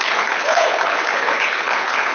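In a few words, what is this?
applause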